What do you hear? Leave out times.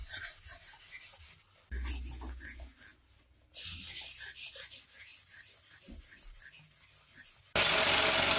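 Hand sanding: quick back-and-forth strokes of abrasive over wood, with short pauses between runs.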